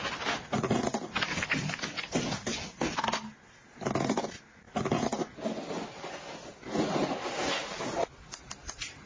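Hands squishing and rubbing shampoo lather into wet hair, then a comb drawn through damp hair in separate strokes, each lasting about a second.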